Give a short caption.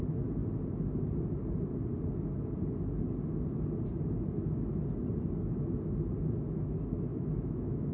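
Jet airliner cabin noise in flight: a steady, deep rumble of the engines and the air rushing past the fuselage, heard from inside the cabin.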